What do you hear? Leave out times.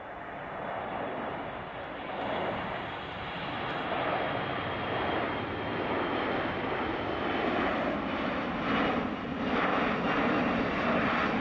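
Airbus A340-300's four CFM56 turbofan engines at takeoff climb power as the airliner climbs out and passes overhead.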